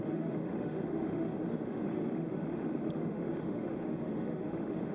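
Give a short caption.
Steady cabin noise inside a Boeing 737-700 in flight: the CFM56-7B turbofan engines and the rush of air over the fuselage make an even, low drone, with a faint steady whine above it.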